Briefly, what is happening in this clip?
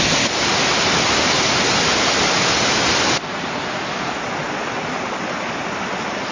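Waterfalls and stream water rushing, a steady noise of falling water.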